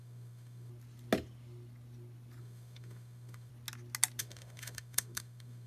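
Plastic Lego pieces clicking as they are handled and fitted together: one sharp click about a second in, then a quick run of clicks near the end, over a steady low hum.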